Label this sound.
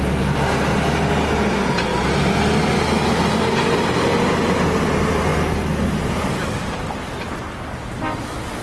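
traffic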